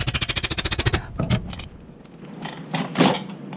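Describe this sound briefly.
Ratchet wrench spun quickly on the rear axle.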